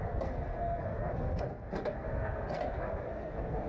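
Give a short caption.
Race car's hood being lowered and fastened: a handful of sharp knocks and clicks.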